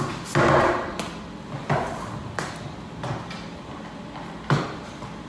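Skateboard clattering on a concrete garage floor: a loud smack of the deck and wheels hitting the floor about half a second in, followed by a few lighter knocks.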